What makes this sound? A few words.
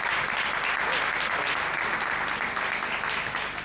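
applause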